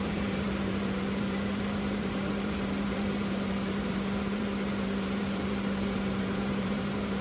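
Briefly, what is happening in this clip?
Maruti Suzuki Celerio engine idling with the air conditioning running while the AC system is charged with refrigerant, giving a steady, unchanging hum.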